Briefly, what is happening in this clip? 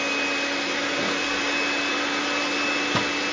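Bosch Powermax 1700 W vacuum cleaner's motor and fan run on test with the cover off, after a motor repair with a new commutator and carbon brushes.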